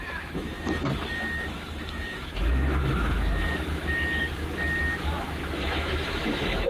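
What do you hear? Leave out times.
Diesel garbage dump trucks running.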